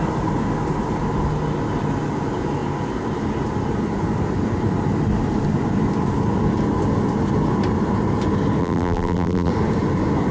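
Cabin noise of a Boeing 737-800 taxiing: the steady rumble and hum of its CFM56 engines at idle, with the hiss of the cabin air and the rumble of the wheels on the taxiway.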